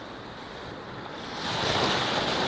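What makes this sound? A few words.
ocean waves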